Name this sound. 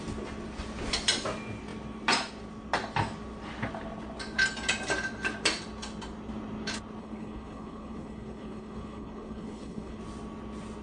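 kitchen utensils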